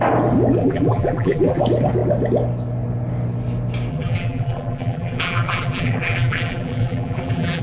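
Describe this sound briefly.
Water sloshing and splashing in a galvanized metal stock tank as a clear acrylic submarine cylinder is pushed under for a leak test.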